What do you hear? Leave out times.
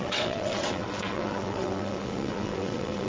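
Steady background hum and hiss.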